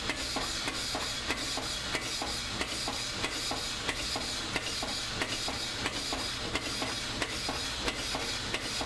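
Air-operated sheet metal shrinker (HDAS-4) working the edge of a 20-gauge galvanized steel panel, a fast, even run of light clicks as the jaws cycle and grip the steel while the panel is moved along to taper the shrink.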